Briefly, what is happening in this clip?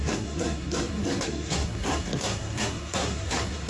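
Audi Q3 engine running with its timing cover off.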